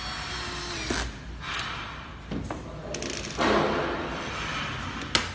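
Electric screwdriver whirring in several short runs as screws are driven into the whiteboard frame, with a sharp click near the end.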